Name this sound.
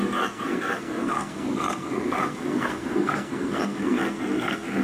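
scissors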